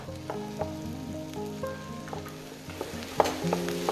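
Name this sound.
frying pan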